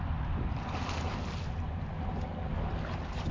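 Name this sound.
wind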